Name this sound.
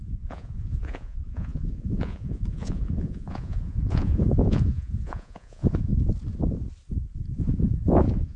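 footsteps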